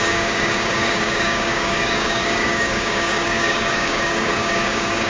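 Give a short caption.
Ultrasonic cleaning tank running with water flowing in through a nozzle.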